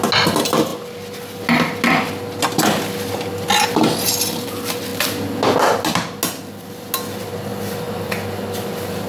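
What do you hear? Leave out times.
Stainless steel pot, lid and metal utensils clinking and knocking against each other and the counter.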